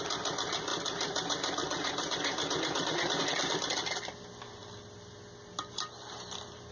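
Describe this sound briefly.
A 1920 Singer 66-1 sewing machine, turned by a hand crank, stitching through six layers of denim with rapid, even needle strokes.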